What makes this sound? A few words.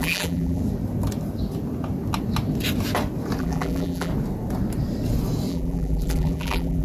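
screwdriver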